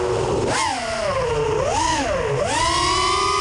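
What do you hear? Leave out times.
FPV racing quadcopter's brushless motors (Lumenier 2207 2700 kV, HQ props) whining, the pitch rising and falling sharply with throttle, over a low rumble of wind on the onboard camera's microphone.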